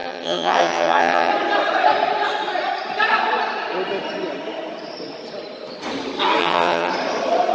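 Basketball bouncing on a hard indoor court in a large, echoing hall, with voices calling across the court.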